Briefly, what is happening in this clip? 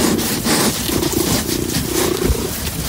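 Domestic cat purring close to the microphone.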